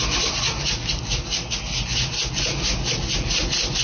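Ground black pepper shaken out of its container in quick, even shakes, a rhythmic rattling hiss about four times a second.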